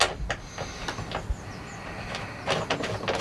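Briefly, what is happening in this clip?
Hands working small metal fixings into the holes of a van's steel body rail.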